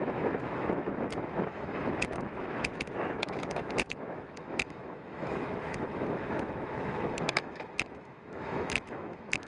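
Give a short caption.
Wind rushing over the microphone of a camera mounted on a racing bicycle at speed, with tyre noise on asphalt and scattered sharp clicks and rattles.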